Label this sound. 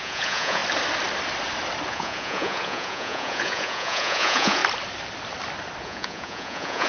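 waves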